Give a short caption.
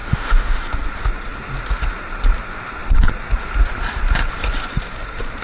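Creek water running steadily, with wind and handling rumble on a body-worn action camera's microphone and scattered light knocks.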